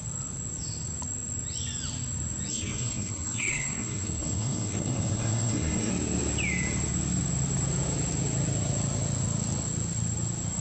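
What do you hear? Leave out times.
Steady high insect drone of cicadas or crickets.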